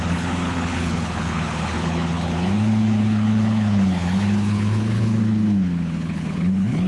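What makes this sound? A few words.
car engine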